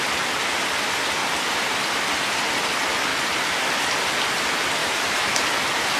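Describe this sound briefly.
Steady rain falling on plant leaves: an even hiss of many drops.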